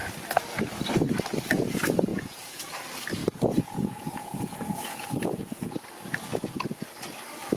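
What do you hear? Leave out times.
Wet squelching and sloshing as gloved hands knead and toss chicken feet in a thick spiced marinade in a bowl, in irregular short squishes.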